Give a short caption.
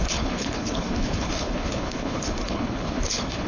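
Fingers handling and peeling open the wrapper of a stick of two-part epoxy modelling putty: soft, irregular crinkles and small clicks.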